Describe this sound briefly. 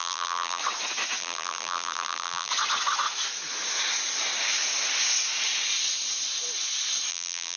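Compressed air from an air compressor blow gun hissing steadily and loudly as it is blasted into a person's mouth and face.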